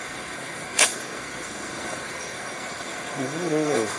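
OTT-style hunting slingshot fired once about a second in: a single sharp snap as the flat bands release an 8 mm steel ball. Near the end, a brief low voiced hum.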